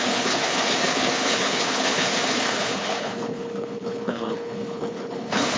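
Four-cylinder engine cranked over on its starter motor without firing, for about three seconds, then cranked again near the end. The fuel pump is unplugged, so the cranking is a spark and crank-signal test, not a start attempt.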